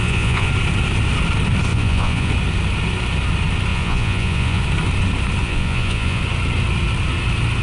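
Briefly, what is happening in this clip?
Side-by-side utility vehicle driving steadily along a dirt track, its engine running at an even cruise with a low rumble and tyre noise on the dirt.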